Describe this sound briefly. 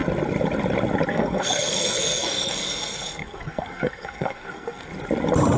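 Scuba regulator breathing underwater.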